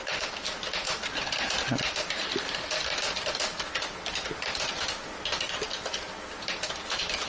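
Computer keyboard typing, quick irregular keystrokes several a second as a sentence is typed out.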